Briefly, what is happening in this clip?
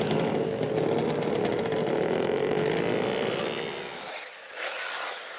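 Small two-stroke nitro RC engine revving, its pitch slowly climbing.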